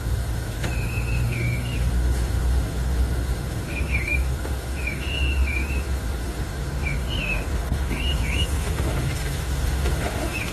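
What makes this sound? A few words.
bird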